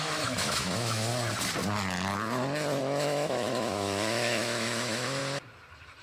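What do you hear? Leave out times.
Rally cars at full throttle on a gravel stage, their engines revving up and dropping back again and again as they change gear and slide through the bends.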